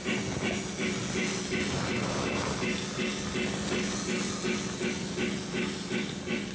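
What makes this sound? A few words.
model train sound unit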